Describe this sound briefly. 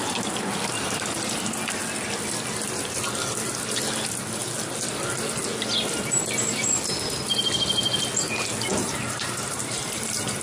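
Oscillating lawn sprinkler spraying water onto wet pavement.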